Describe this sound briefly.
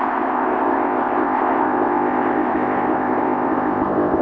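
A C-17 Globemaster III's four Pratt & Whitney F117 turbofan engines landing and rolling out on the runway.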